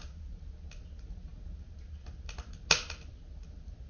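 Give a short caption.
Wood fire burning in a home fireplace: irregular sharp crackles and pops over a low steady rumble.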